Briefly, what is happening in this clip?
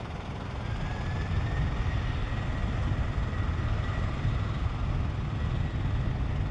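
Boeing 747-400's four General Electric CF6-80C2 turbofans at takeoff power as the jet rolls away down the runway.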